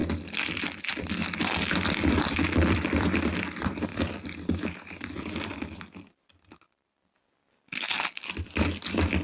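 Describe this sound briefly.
Dry soap crushed by hand: thin stacked soap plates and curled soap shavings crunching and crackling in a dense run of tiny snaps. The crackling comes in three spells separated by short silences.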